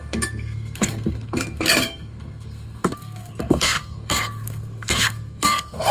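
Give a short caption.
Metal spoon knocking and scraping against the bowl as it stirs chicken feet in a wet batter: a run of sharp clinks.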